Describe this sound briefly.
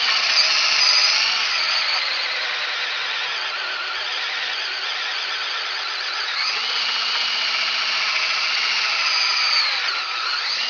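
Cordless drill driving a 1 1/2-inch hole saw through a wooden board, cutting a birdhouse entrance hole.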